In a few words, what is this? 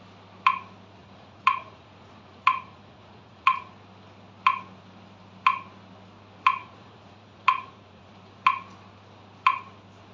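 metronome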